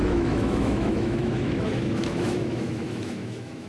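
Sprint car engine running at speed, heard from an onboard camera in the cockpit, a steady drone that fades out near the end.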